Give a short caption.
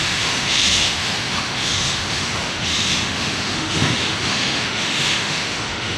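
Steam locomotive moving off with its cylinder drain cocks open.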